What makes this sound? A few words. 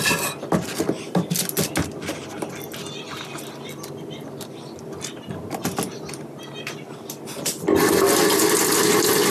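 water tap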